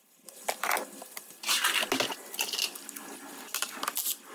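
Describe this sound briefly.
Metal tools and steel parts clinking, clattering and knocking while a wheel hub is worked off a steering knuckle's spindle.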